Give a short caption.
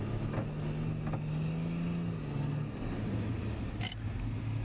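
Old Nissan Patrol's engine running under load, heard from inside the cabin, with repeated knocks and rattles as the four-wheel drive jolts over a rough snowy track. The engine note climbs gently.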